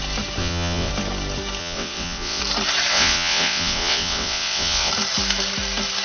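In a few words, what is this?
frying meat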